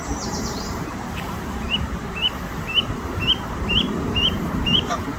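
Canada goose gosling peeping over and over, short upward-inflected peeps about two a second, starting about two seconds in. Under it a steady low rumble of road traffic.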